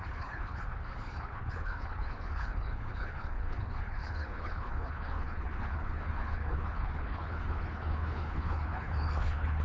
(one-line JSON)
{"title": "Fairfax, Fair Oaks Mall, Ducks and road traffic", "date": "2011-11-02 19:00:00", "description": "USA, Virginia, road traffic, cars, ducks, binaural", "latitude": "38.86", "longitude": "-77.35", "altitude": "124", "timezone": "America/New_York"}